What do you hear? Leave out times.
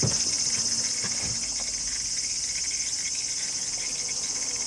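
Insect chorus, a steady high-pitched drone.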